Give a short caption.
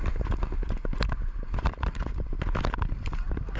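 Water splashing and a steady low rumble of wind and motion as a towed inflatable tube skims and bounces across the sea.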